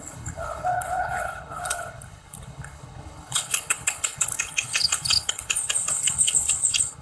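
A cat chewing on a corn cob: a run of sharp, crunchy clicks, several a second, starting about three and a half seconds in and stopping a second before the end.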